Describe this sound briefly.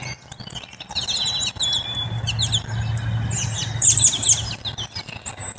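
Small songbirds chirping and calling.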